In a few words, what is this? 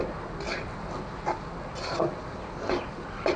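spatula on wok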